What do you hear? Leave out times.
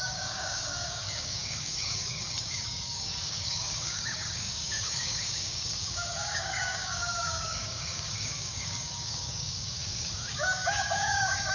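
Roosters crowing, about six drawn-out calls spread through.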